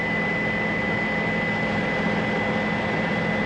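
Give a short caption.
Helicopter heard from inside the cabin in flight: a loud, steady drone of engine and rotor, with a high whine held on one pitch.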